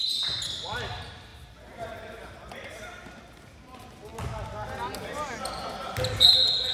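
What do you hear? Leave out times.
A basketball bouncing on a sport court, with scattered shouting from players and spectators, echoing in a large gym.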